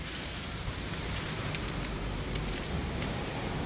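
Wet snow falling on a slushy street: a steady rain-like hiss with a few faint taps.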